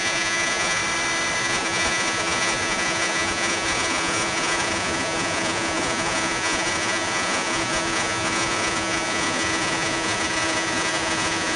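Electric outrunner motor (TGY AerodriveXp 35-48, 1100Kv, on 6S LiPo) and RFM 9x6 propeller of an RC glider running steadily under power during a climb, a loud whine holding one pitch, over a heavy rush of air on the onboard microphone.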